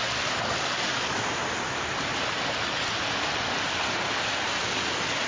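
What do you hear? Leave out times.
Small waves washing up onto a sandy beach.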